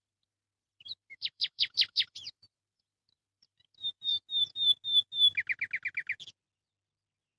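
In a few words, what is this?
bird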